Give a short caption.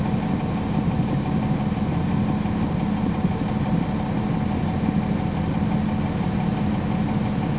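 On-board sound of a 2011 NABI 40-SFW transit bus with a Cummins ISL9 diesel engine and ZF Ecolife six-speed automatic transmission, running steadily, with steady tones from the driveline over the engine rumble.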